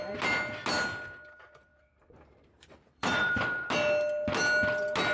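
Gunshots fired in quick succession, each hit answered by a steel plate target ringing with a clear tone: four shots, a pause of about two seconds, then four more.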